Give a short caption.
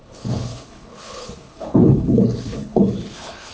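A cloth rubbing and wiping across a painted bookshelf, broken by irregular knocks and bumps against the shelf.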